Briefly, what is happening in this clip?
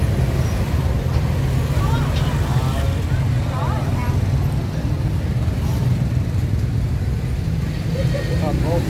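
Busy street-market ambience: scattered voices of people talking nearby over a steady low rumble of road traffic.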